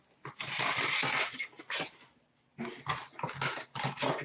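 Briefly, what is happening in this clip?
Foil packs of 16-17 Upper Deck Ice hockey cards being torn open and their wrappers crinkled.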